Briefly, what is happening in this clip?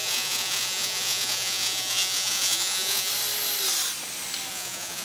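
Festool-style plunge-cut track saw running under load as it rips lengthwise through a wide board, with the dust extractor pulling on the hose.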